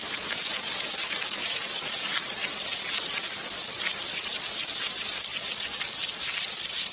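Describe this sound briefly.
Steady rain falling: a loud, even hiss with a fine patter of individual drops and no change in strength.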